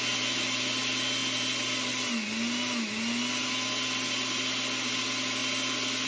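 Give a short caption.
Blender motor running steadily at a high, even pitch, stirring up paper-conservation pulp for leaf casting.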